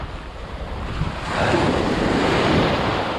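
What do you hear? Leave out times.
Ocean surf breaking and washing up over the shoreline, rising and falling with each wave.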